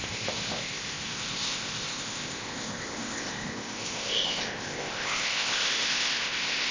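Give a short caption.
A poori deep-frying in hot oil.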